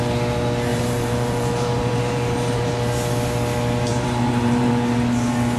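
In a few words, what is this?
ship machinery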